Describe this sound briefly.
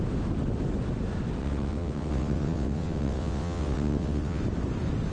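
Steady, heavy wind rumble on the microphone of a moving car, with road noise underneath.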